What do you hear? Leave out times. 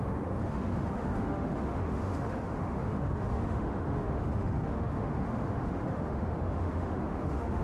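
River water moving along the shore, with the steady low rumble of road traffic crossing a bridge.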